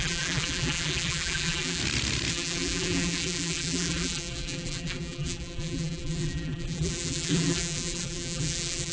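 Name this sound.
flail mulcher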